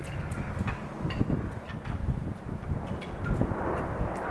Sound effects > Other mechanisms, engines, machines
SWEARINGEN METROLINER Flyby 150Mts close.
Swearingen Metroliner N770TR Sierra West Airlines flyby, 150Mts close, last 2.77 miles for land procedure. Recorded with SONY IC Recorder. Mod. ICD-UX560F